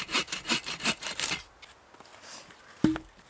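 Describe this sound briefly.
Hand saw cutting through firewood in quick back-and-forth strokes, the blade ringing a little on each stroke.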